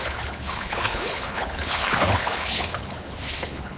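Swimming-pool water splashing and sloshing as a small child in inflatable armbands paddles through it.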